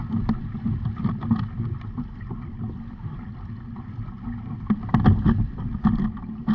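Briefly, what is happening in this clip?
Sailing dinghy under way: water rushing and slapping against the hull and wind on the microphone, with frequent knocks and taps.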